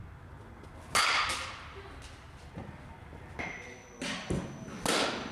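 A bat striking a softball twice, about four seconds apart, each hit a sharp crack with a short ringing tail, with a few softer knocks in between.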